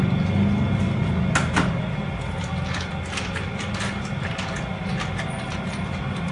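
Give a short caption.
Light clicks and taps of margarine being scraped from its packet into a plastic bucket with a wooden-handled utensil.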